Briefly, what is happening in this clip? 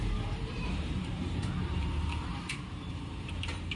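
Low, steady rumble of passing street traffic, with a few sharp plastic clicks from a toy truck's wired remote control being handled.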